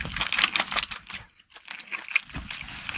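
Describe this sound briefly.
Close-miked ASMR eating of a whole cooked lobster: dense, irregular crunching, crackling and wet chewing as the shell and meat are torn and bitten.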